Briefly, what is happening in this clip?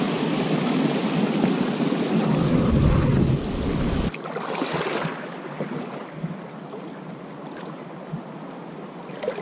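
River water rushing in high, fast flow, with wind buffeting the microphone.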